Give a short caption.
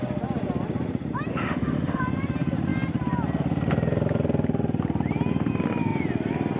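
A crowd of spectators chatters and calls out over the steady low running of a rally motorcycle's engine.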